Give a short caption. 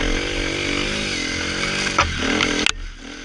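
Dirt bike engine revving up and down while being ridden.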